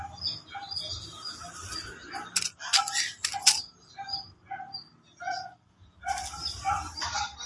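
Conures chirping in short repeated notes, about two a second, with a burst of wing flapping around two and a half to three and a half seconds in as one flies to a hand.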